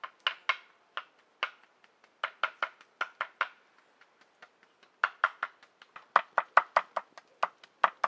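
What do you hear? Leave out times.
Carved wooden chopper knocking on a wooden cutting board as it mashes baked eggplant.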